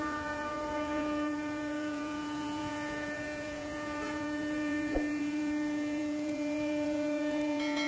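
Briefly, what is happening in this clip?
CNC router spindle running at a steady high whine while its bit carves a wooden door panel, with a bright hiss of cutting.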